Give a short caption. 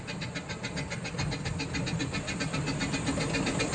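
Scattered bird chirps and two short trills over quiet outdoor air.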